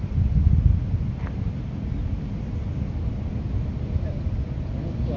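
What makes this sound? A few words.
train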